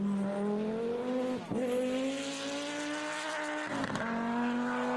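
Audi Sport quattro rally car's turbocharged five-cylinder engine running at full throttle, its pitch climbing through the gears. Two quick dips mark gear changes, about one and a half seconds in and again about four seconds in.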